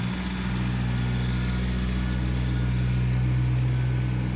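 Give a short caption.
Kubota BX1850 compact tractor's three-cylinder diesel running steadily.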